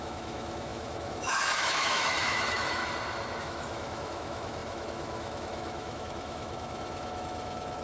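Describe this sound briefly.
Diesel locomotive engine running, heard from the locomotive's roof.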